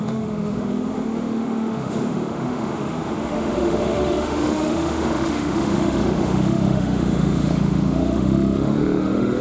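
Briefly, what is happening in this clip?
A heavy truck's diesel engine runs under load as it climbs a steep grade.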